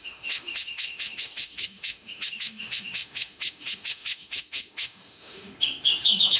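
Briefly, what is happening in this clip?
Caged kapas tembak bulbul singing vigorously.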